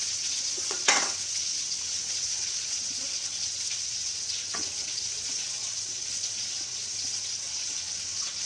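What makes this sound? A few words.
dishes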